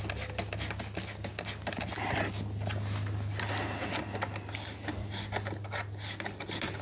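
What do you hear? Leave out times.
Small clicks, taps and scrapes of parts being handled and fitted as a Husqvarna 142 chainsaw is put back together, over a steady low hum.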